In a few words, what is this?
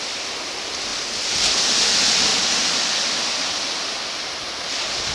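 ocean waves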